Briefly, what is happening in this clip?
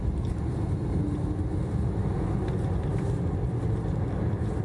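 Cabin noise of an Airbus A320neo with Pratt & Whitney PW1100G geared turbofans on short final: a steady, loud low rumble of engines and airflow.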